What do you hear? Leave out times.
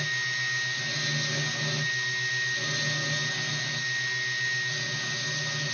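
Belt grinder running with a steady motor whine while a steel hammer head is ground against its abrasive belt.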